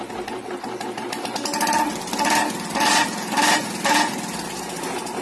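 Royal Enfield Bullet 350 single-cylinder engine running through its original silencer, before the whistle-type baffle is fitted. It runs at a steady beat, with about five short louder bursts in quick succession between one and a half and three and a half seconds in.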